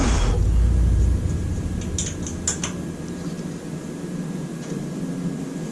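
Hex key tightening the Allen screws on a bandsaw's lower roller-guide bracket, with metal-on-metal handling. A brief scraping rustle at the start, then a few light metallic clicks a couple of seconds in as the key seats and turns.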